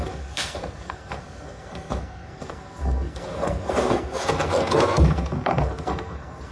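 Large blue plastic drum being rolled and rocked by hand on paving: an irregular scraping, rumbling sound, busiest in the second half, with a couple of dull thumps.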